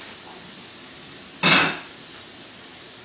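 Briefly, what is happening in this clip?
Garlic and porcini frying in hot olive oil in a pan: a steady sizzle.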